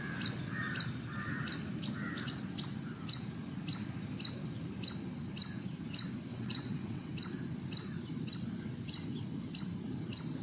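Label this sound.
cricket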